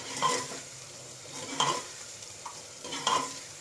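A steel spoon stirring and scraping through dry spices frying in oil with green chutney in an aluminium pressure cooker, over a steady sizzle. Three scrapes stand out, about a second and a half apart.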